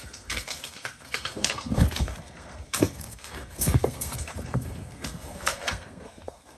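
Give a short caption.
Dalmatian puppies playing and scuffling: irregular clicks, scrapes and small knocks of claws and paws on a tiled floor and rug, with the odd small puppy noise.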